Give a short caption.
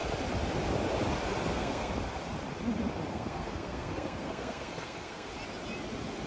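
Small waves washing up and receding on a sandy beach, a steady surf wash, with wind buffeting the microphone.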